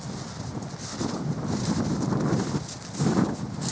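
Wind gusting across the microphone, a rough low rustle that swells and eases a few times.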